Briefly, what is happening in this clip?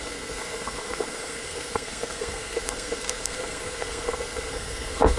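Underwater ambience picked up through a camera housing: faint crackling and ticking.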